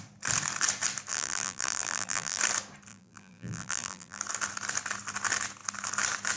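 Brand-new DaYan GuHong V4 M magnetic 3x3 speedcube being turned fast: a dense run of plastic clicking and clacking as the layers snap round, in two long stretches with a short pause a little past the middle.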